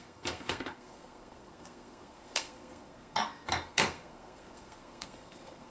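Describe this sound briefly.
Kitchen clatter: dishes and utensils knocked and set down in short clusters of sharp clicks.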